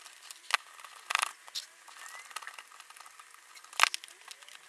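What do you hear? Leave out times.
Scattered light clicks and taps of small plastic and metal RC buggy kit parts and a hex driver being handled while shock absorbers are fitted to the chassis.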